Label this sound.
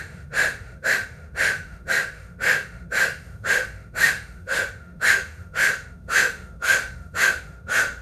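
breathing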